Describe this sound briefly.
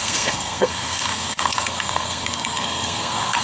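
Aerosol spray paint can hissing in spurts.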